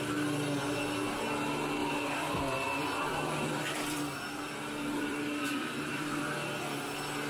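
Upright commercial vacuum cleaner running over carpet, its motor humming at a steady pitch as it pulls dry soil from the pile. A short rushing hiss comes about three and a half seconds in.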